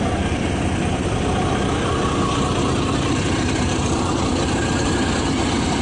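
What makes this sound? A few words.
bus engine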